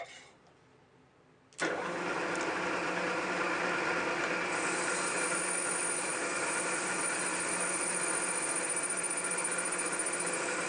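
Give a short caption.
Vertical milling machine spindle starting up and running steadily, turning an offset boring head that takes a pass on the welded exhaust spigot of an aluminum panhead cylinder head.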